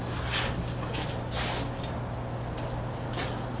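Steady low hum and hiss with several short, high scraping hisses as long metal tongs lift a red-hot raku pot out of the open kiln.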